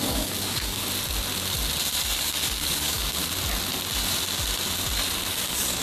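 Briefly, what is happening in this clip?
Beef ćevapi sizzling on a charcoal grill grate, a steady frying hiss.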